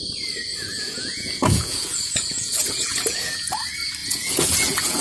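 Crickets chirring steadily, with two short splashes of river water: one about one and a half seconds in, the louder near the end, as the catch is handled with a hand net in the water.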